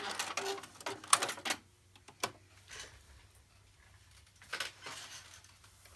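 Domestic sewing machine stitching for about two seconds, backstitching at the end of a stitch line to lock the stitches, followed by a few sharp clicks as the machine is stopped and worked.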